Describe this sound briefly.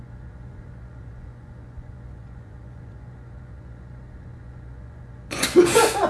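Steady low hum of a room air conditioner with a light hiss.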